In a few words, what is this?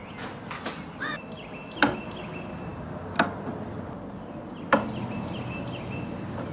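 light switch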